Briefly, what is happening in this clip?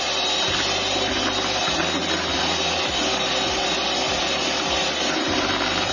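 Electric hand mixer running at high speed, its steel beaters whipping eggs, sugar and water in a plastic bowl until the mix is thick and foamy.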